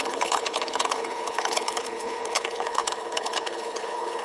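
Irregular sharp clicks and taps of tools and plastic trim being handled while a car taillight is worked on, over a steady hum.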